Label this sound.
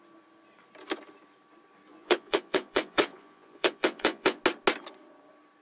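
clicks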